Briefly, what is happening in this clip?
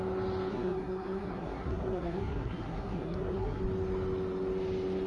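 Suzuki DT 9.9 two-stroke outboard motor running at speed on an inflatable boat with a steady engine note.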